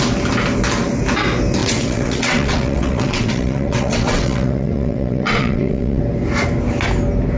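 Electric pottery wheel motor humming steadily as wet hands shape the spinning clay. Short scattered wet squelches and taps come from the hands on the clay, the sharpest about two and a half and five and a half seconds in.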